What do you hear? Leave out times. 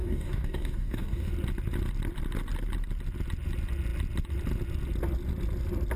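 Steady loud rumble of wind buffeting the microphone of a camera moving fast along a rough trail, with a few short knocks as it jolts over bumps.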